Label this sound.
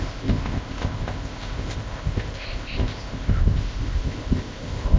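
bird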